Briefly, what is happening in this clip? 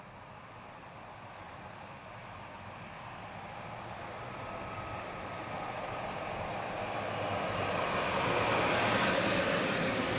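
EN Nightjet passenger train, hauled by a PKP Intercity EU44 electric locomotive, approaching and passing at speed.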